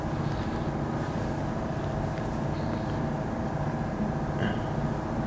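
A steady low engine drone.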